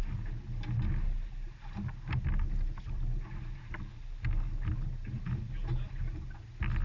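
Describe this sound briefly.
Wind buffeting the microphone in irregular gusts, with choppy waves slapping and knocking against the hull of a small boat.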